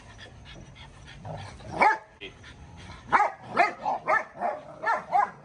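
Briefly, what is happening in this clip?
Dogs barking during rough play.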